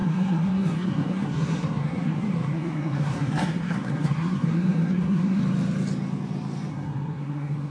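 Vehicle engine idling steadily close by, with a few short scrapes and clicks about one and a half and three and a half seconds in; it grows slightly quieter near the end.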